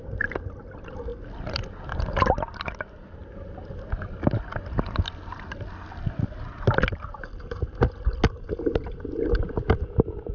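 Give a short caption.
Muffled water sloshing and gurgling picked up by a camera held underwater, with many scattered sharp clicks and knocks and a faint steady hum.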